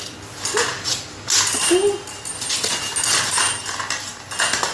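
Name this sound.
monkey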